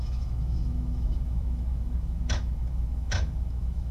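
Two sharp clicks, about three-quarters of a second apart past the middle, as the wooden back panel of a cuckoo clock is handled and set against the case.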